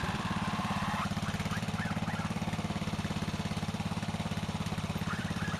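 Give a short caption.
Lawn mower engine on a homemade go-kart, just started and running steadily and loudly, with a higher clatter that comes and goes.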